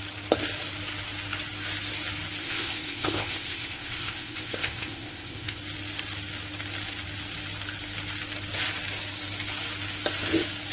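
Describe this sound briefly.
Rice vermicelli, meat and vegetables sizzling in a steel wok while being stir-fried, with chopsticks and a metal spatula clicking and scraping against the pan now and then. A steady low hum runs underneath.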